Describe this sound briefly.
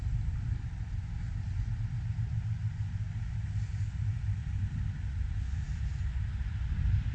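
Toyota Tundra's 5.7-litre V8 idling steadily, a low even rumble.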